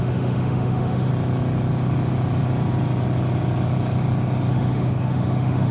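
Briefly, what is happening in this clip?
Heavy diesel engines of a Terex TS-14 scraper and the Caterpillar D6H dozer pushing it, running hard and steady under load as the scraper cuts and fills its bowl with dirt. The engine note stays low and unchanging throughout.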